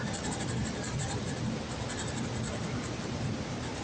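Felt-tip pen scratching faintly on sketchbook paper in quick, short colouring strokes.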